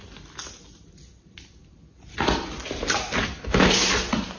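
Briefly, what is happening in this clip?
Hands squeezing, pressing and kneading a large mass of slime: wet squishing with crackly clicks, coming in bursts with quieter pauses between.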